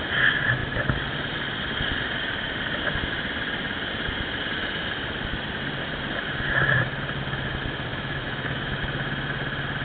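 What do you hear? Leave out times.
Off-road motorcycle engine idling steadily.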